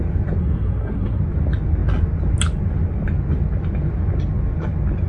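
A person chewing a mouthful of food, with scattered small wet mouth clicks and one sharper click about two seconds in, over low steady background noise.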